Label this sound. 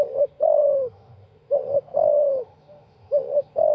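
dove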